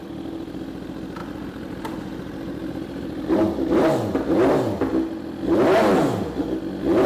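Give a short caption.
BMW S1000RR's 999 cc inline-four, the earlier generation without ShiftCam variable valve timing, idling warm and being blipped on the throttle.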